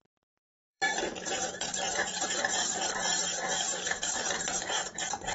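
A spoon stirring faintly in a small metal jug of water, scraping and clinking lightly against its sides, starting about a second in. This is the eruption powder and red food colouring being mixed into the water.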